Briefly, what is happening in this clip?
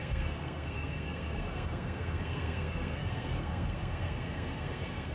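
Transit bus engine making an abnormal steady whine over a low rumble, heard from a car following close behind, with a few brief hisses. It is the strange engine noise of a bus that is breaking down.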